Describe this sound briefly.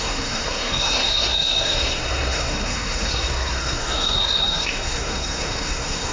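Open-air ambience: birds calling with thin high whistles and chirps, over a steady low rumble.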